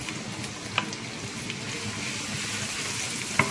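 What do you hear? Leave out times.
Sliced onions frying in oil and ghee in a nonstick pan.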